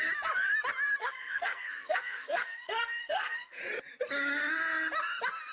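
Loud human laughter: a long run of short, pitch-swooping 'ha' bursts, about two to three a second, with a longer held vocal sound in the middle.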